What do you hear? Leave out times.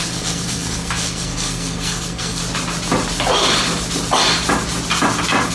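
Whiteboard being wiped clean, a faint rubbing and scuffing across the board surface.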